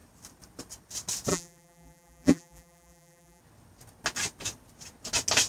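A chicken scratching and pecking in dry fallen leaves and wood shavings: short scattered rustles, one sharp tap about two seconds in, and a denser run of rustling near the end.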